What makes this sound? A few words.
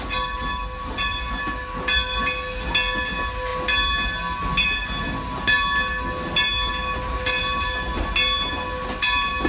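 steam locomotive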